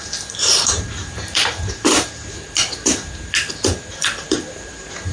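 A person eating close to the microphone: chewing with a quick, irregular run of sharp wet mouth clicks and smacks, about ten of them in under four seconds, then softer chewing.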